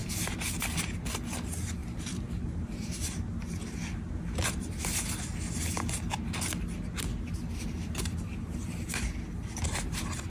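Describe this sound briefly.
Magic: The Gathering trading cards being slid one by one off a hand-held stack, with soft papery swishes and small clicks at irregular intervals.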